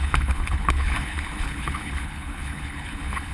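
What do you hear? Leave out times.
Wind buffeting the microphone of a camera riding on a mountain bike, with the bike rattling and clattering over a rocky trail.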